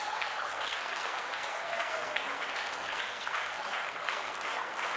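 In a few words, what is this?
applause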